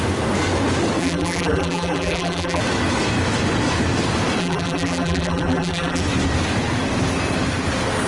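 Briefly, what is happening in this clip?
Double-stack intermodal well cars rolling past close by: a steady loud rumble of steel wheels on rail, with clicking over rail joints and thin high wheel-squeal tones in the first part.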